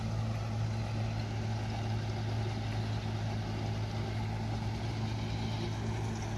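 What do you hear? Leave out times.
Steady drone of a John Deere tractor engine running at constant speed under load, driving a Punni back-to-back multi-crop thresher, with the thresher's whirring mixed in.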